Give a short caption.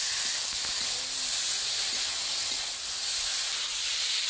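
Brinjal pieces and ground spice paste sizzling in hot oil in an iron kadai, stirred with a metal spatula.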